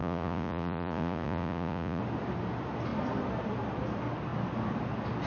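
Steady background noise of a busy classroom, with a brief scratchy sound about five seconds in.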